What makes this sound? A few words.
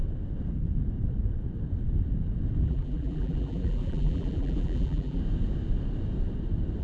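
wind noise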